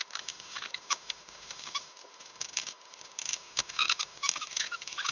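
Gloved hands working the throttle body's linkage, hoses and plastic clips: an uneven run of small clicks, rattles and squeaks, with a short lull about two seconds in.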